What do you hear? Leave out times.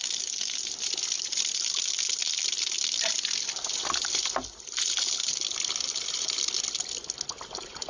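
Water gushing steadily from an outdoor standpipe tap onto concrete while metal pots and bowls are rinsed under it, with scattered sharp clinks of metal.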